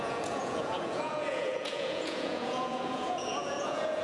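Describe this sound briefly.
Futsal ball being kicked and bouncing on a sports-hall floor, with short high squeaks and players' shouts, all echoing in the large hall.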